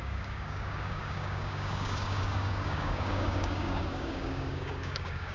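Steady low rumble with a fainter hiss, as wind blows across an outdoor camera microphone.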